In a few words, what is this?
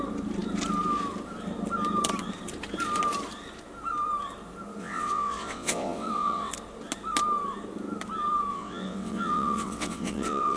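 bird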